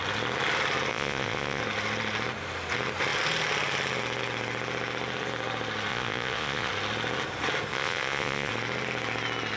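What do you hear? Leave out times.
Off-road trial truck's engine running hard under load.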